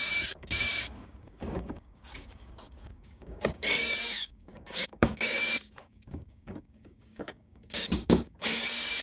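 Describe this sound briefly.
Cordless drill-driver with a long Torx security bit whining in many short bursts with pauses between them, backing screws out of a lawn mower's plastic housing.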